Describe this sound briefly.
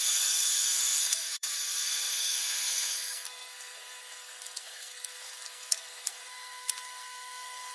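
Elliott Victoria V2 milling machine running, its long helical-fluted cutter milling a thick steel plate: a steady machining noise with a constant whine.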